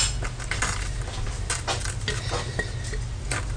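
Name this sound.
kitchen utensils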